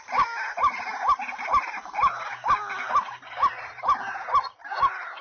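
Repeated calls of a white-breasted waterhen: a short note hooking upward in pitch, about twice a second, each with a sharp click, over a dense background hiss.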